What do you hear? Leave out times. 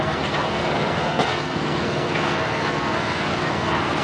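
Komatsu PC490 long-front demolition excavator running steadily while its attachment tears at the building, with constant crashing and clattering of falling masonry and rubble.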